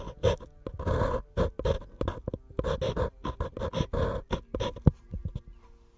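Pencil scratching on a paper cup in quick, uneven strokes, about three a second, with one sharp tap about five seconds in before the strokes thin out and fade.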